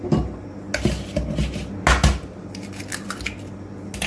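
An egg knocked twice against the rim of a ceramic bowl and cracked open, with lighter clicks of shell and hands around it.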